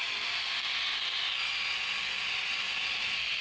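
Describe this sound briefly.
Corded electric epilator running with a steady, high-pitched buzz as it is passed over the back of the hand, wrist and forearm, pulling the hairs out at the root.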